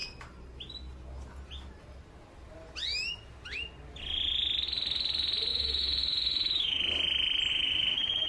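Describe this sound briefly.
Spanish Timbrado canary singing.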